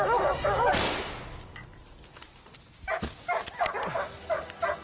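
Hunting hounds baying at a treed bear. About a second in, a single big-bore air rifle shot cracks with a sharp hiss, and the baying breaks off. From about three seconds in come sudden thumps and crackling, and the hounds bay again near the end.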